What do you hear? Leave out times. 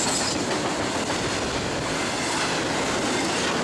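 Intermodal freight train's container and trailer cars rolling past, with steady wheel and rail noise and clickety-clack over rail joints.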